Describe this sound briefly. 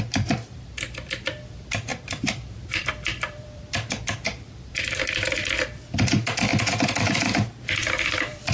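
MakeID Q1 thermal label printer printing a label. A few scattered clicks come first.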